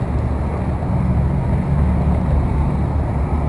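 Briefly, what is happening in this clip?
Steady low rumble of distant engines.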